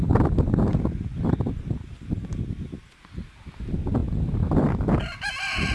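Low rumbling noise on the microphone with scattered knocks, then about five seconds in a drawn-out animal call with a wavering pitch, of the crowing kind.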